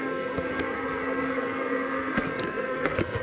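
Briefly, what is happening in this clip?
The motor and gears of a scratch-built G scale garden railway tram running steadily, heard close up from on board: a steady whine with a dense rattle and clicking from the wheels on the track.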